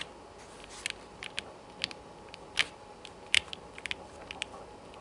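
Keystrokes on a KBDfans Odin mechanical keyboard with a polycarbonate (PC) plate: a dozen or more sharp key clacks, scattered and unevenly spaced rather than fast continuous typing.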